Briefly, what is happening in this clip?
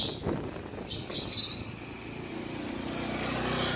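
Small caged parrots chirping.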